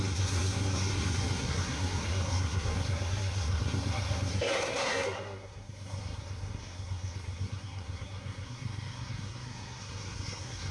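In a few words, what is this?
freight train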